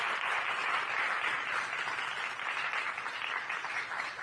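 Audience applauding, a dense patter of many hands clapping that slowly thins and dies down.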